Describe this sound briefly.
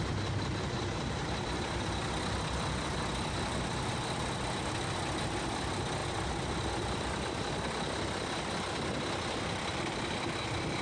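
Diesel engine of a 1998 Mack CH613 day-cab tractor idling steadily.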